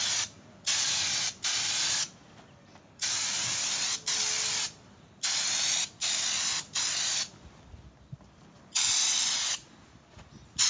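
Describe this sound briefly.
Compressed-air spray gun with a Raptor bedliner bottle, triggered again and again to spray textured bedliner onto a metal filing cabinet.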